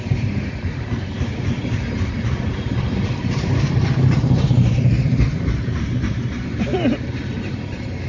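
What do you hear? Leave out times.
Loaded coal train's open-top coal cars rolling past, a steady low rumble and clatter of steel wheels on the rails.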